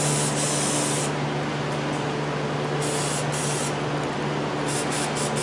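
Aerosol cleaner sprayed from a can through a thin extension straw, hissing in bursts: a long spray for the first second or so, a shorter one about three seconds in, then several quick short squirts near the end. A steady low hum runs underneath.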